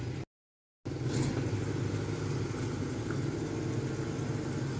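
Kubota DC-105X combine harvester's diesel engine running steadily under load as the machine climbs a steep embankment. The sound cuts out for about half a second near the start, with a short knock just after it resumes.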